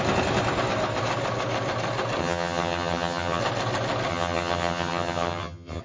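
Brother LS1520 electric sewing machine stitching through fabric: it starts at once, runs steadily at speed, and stops near the end.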